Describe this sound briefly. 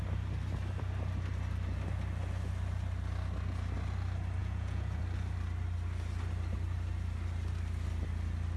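Polaris RZR XP 1000 side-by-side's twin-cylinder engine running at a steady, even speed as the machine drives along, heard from inside the open cab with a loud low drone and rattly road noise over it.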